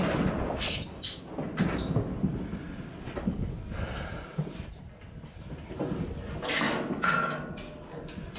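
Steel hog-trap gate and panels at a trailer's loading chute rattling, clanking and scraping as the gate is worked by a rope, in irregular bursts, with a few brief high squeaks.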